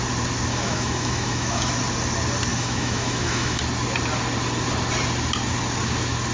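Steady low hum of restaurant ventilation over meat sizzling on a tabletop barbecue grill, with two sharp clicks of metal utensils, about three and a half and five seconds in.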